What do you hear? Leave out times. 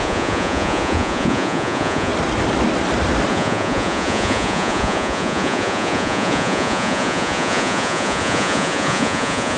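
Sea surf washing and breaking against shoreline rocks, a steady rush of water, with wind gusting on the microphone in low rumbles.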